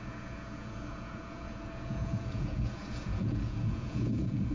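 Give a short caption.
Gusty wind rumbling on the microphone.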